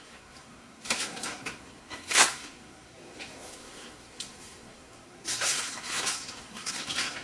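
Things being shifted about inside an open refrigerator: short runs of light clinks and rattles of containers and bottles, one run about half a second in with a sharper clatter just after, and a busier one from the middle to near the end.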